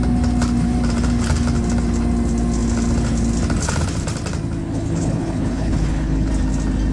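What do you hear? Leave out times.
Diesel engine of a service bus heard from inside the passenger saloon as the bus drives along, its note stepping up and down in pitch several times through the gear changes, with light rattles and knocks from the bodywork.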